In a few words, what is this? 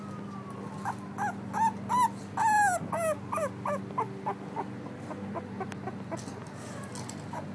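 puppy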